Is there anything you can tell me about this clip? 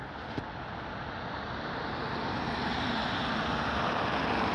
Soundscapes > Urban
cars driving past in rain
vehicle, car, engine